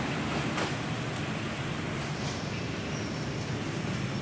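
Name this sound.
train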